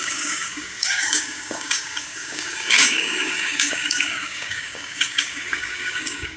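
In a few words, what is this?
electric motor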